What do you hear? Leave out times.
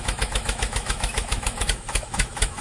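Tractor engine sound from toy tractors as they drive off.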